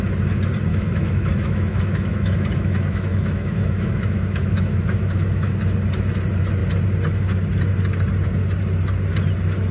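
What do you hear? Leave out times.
Diesel engine of a Hitachi ZX210 amphibious excavator running steadily as the machine travels on its pontoon tracks, a continuous low hum.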